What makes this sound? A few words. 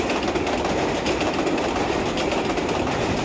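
train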